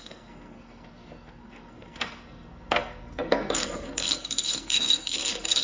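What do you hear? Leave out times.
Hand ratchet clicking as T30 Torx bolts are undone.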